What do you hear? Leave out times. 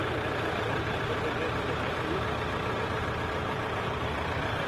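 Singer Monarch tractor's engine idling steadily.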